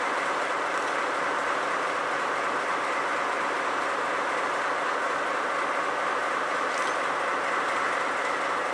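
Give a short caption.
A JNR Class DD51 diesel-hydraulic locomotive standing with its engines running: a loud, steady diesel drone.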